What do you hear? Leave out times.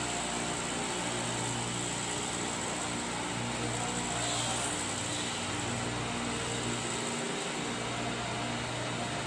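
Straight-line glass-edging machine running steadily with a low hum, its grinding wheels working the edge of a 6 mm mirror sheet.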